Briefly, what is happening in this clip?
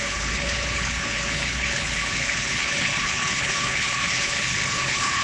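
Crawler-mounted mobile crushing and screening plant running: a steady, loud mechanical din with a low rumble, a constant whine and the hiss of crushed stone pouring off the conveyors.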